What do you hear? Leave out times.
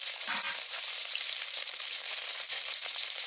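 Taki (spotted snakehead) fish pieces frying in hot oil in a blackened iron karahi: a steady sizzle.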